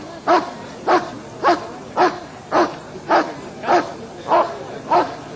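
A dog barking in a steady, even rhythm: about ten short barks, each a little over half a second after the last.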